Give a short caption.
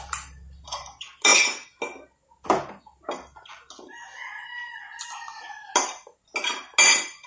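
A spoon clinking and scraping against a ceramic plate while eating, in a scatter of sharp taps.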